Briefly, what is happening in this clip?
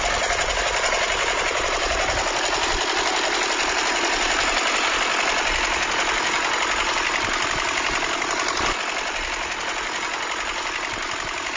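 Miniature toy diesel engine running steadily with a fast mechanical rattle, driving two small homemade water pumps through rubber-band belts.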